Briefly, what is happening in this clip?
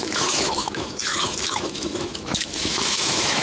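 Freezer frost being scraped up by gloved hands and bitten and chewed close to the microphone: a steady run of crisp crunches and crackles.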